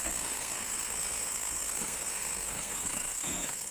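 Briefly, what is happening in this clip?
Small 12-volt DC motor of a homemade key-cutting machine running while its cutter wheel cuts a duplicate key.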